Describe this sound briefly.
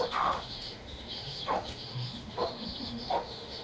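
Domestic chicks peeping constantly in short high calls, with a hen clucking now and then among them.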